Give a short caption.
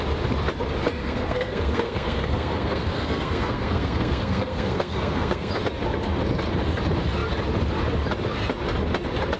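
Loaded covered hopper cars of a grain train rolling past close by: a steady rumble of steel wheels on rail, with frequent clicks as the wheels cross rail joints.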